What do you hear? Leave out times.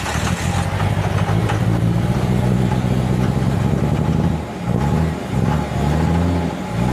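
A motor vehicle engine running and being revved up and down several times, the revs rising and falling repeatedly in the latter half.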